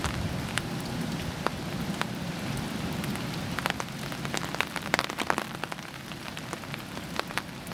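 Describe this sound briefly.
Steady rain falling.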